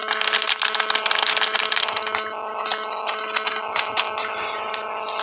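Rapid light ticks and rustles of a paper packet of grated Parmesan being shaken and tapped out over a pan, dying away about halfway through, over a steady low hum.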